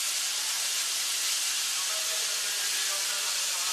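C61 20 steam locomotive venting steam in a steady hiss, with no exhaust beats.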